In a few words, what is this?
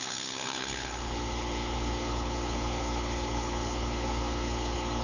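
air chisel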